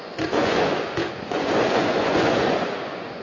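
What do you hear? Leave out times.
Ghost Supernatural finale set of five 1-inch consumer aerial cakes firing: a run of shots and bursts.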